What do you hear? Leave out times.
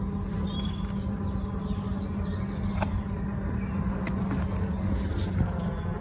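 Honeybees buzzing, a faint steady low hum that runs on evenly.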